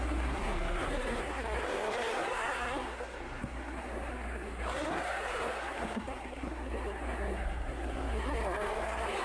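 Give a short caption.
Ocean surf.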